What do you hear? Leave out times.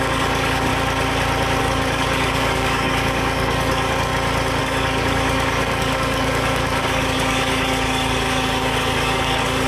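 The carbureted engine of an Oliver OC46 crawler loader idling steadily, freshly started.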